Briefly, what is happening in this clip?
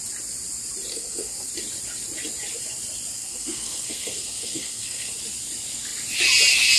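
Insects singing in a high, steady drone.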